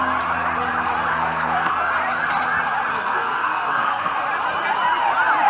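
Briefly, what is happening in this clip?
Several emergency vehicle sirens sounding at once, their pitches sweeping up and down and overlapping, some in slow wails and some in fast yelps.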